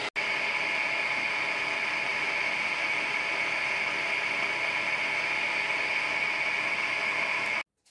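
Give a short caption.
Small milling machine running steadily with a whine, its spindle drilling and end-milling the brass cylinder block of a model steam engine.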